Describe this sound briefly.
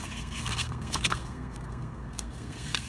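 Thin pages of an R.L. Allan Brevier Clarendon KJV Bible being turned by hand: soft paper rustling with a handful of light, sharp flicks as the leaves turn over.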